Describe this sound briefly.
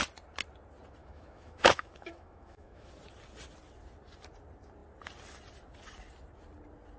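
Two empty aluminium beer cans stomped flat under a boot.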